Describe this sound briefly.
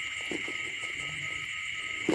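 Night chorus of insects and frogs in a flooded field after rain: a steady high shrill.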